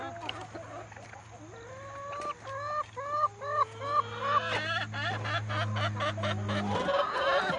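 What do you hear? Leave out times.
Chickens clucking close by.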